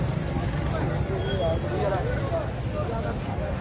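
Outdoor market bustle: background voices of people talking over a steady low rumble, likely from street traffic.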